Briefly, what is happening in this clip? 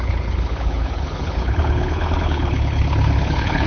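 Mercedes-Benz A-Class car driving, heard from inside the cabin: a steady low engine and road rumble with a few light clicks and knocks.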